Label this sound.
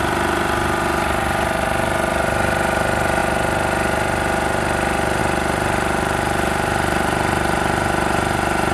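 air compressor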